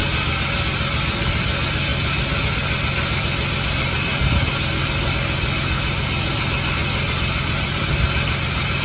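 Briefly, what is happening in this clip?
Steady low, engine-like mechanical hum in the background, with a few soft knocks scattered through it.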